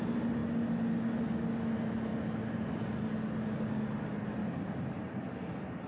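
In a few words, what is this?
vehicle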